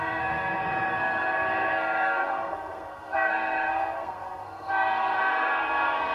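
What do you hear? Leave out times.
Air horn of an EMD SD40-2 diesel locomotive sounding the grade-crossing signal. It is a chord of steady tones.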